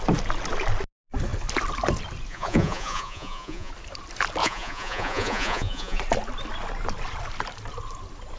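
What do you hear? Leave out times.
Kayak paddling on still water: paddle splashes and water sloshing.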